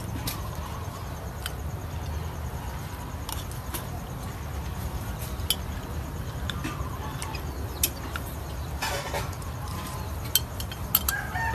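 A metal spoon clicking now and then against a glass cup while jelly is scooped and eaten, over a low steady rumble. Near the end a rooster starts to crow.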